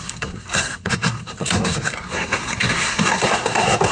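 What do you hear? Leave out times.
Galaxy S23 Ultra's cardboard retail box being slid, turned and rubbed against a wooden tabletop.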